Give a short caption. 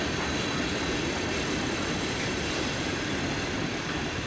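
Freight cars of a long mixed freight train rolling past at steady speed: a continuous rumble of steel wheels on rail, with wheels clicking over rail joints.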